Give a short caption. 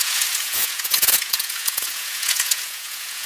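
Light wooden knocks and clicks as pine frame pieces of a skin-on-frame canoe are handled and fitted.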